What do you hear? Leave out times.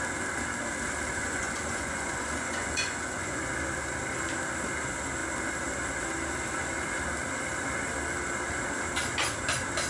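Gas camp-stove burner running with a steady rushing hiss under a pan of simmering soup.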